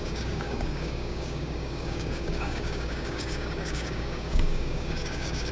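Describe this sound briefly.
Stylus scratching over a tablet surface in short handwriting strokes, over a faint steady low hum.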